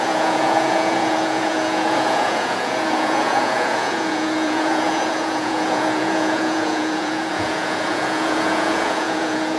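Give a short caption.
1991 Hoover Turbopower 1 Freedom upright vacuum cleaner running steadily while being pushed over a carpet mat.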